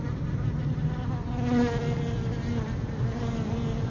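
Honey bees buzzing in flight around the hive: several overlapping, slightly wavering hums, swelling briefly about two seconds in.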